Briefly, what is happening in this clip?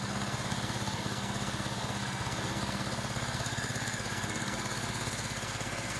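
Homemade band sawmill's gasoline engine running steadily.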